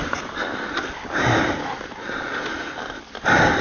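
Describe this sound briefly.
A dirt-bike rider breathing hard in soft, repeated rushes.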